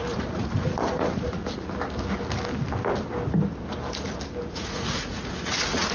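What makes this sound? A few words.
puppies playing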